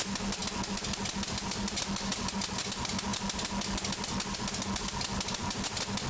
Buckingham 5 Train @ Charlottesville Station - Buckingham 5 Train @ BB Charlottesville Station